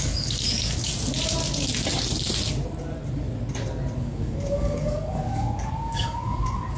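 Garden hose spraying water onto a cat in a wire cage, a steady hiss that cuts off abruptly about two and a half seconds in. Later a thin, faint tone slowly rises in pitch in the background.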